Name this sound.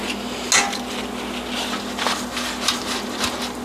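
kitchen tap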